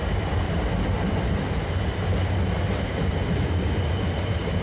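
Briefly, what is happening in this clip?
A train running through the station: a steady low rumble of wheels and traction with a faint high whine over it.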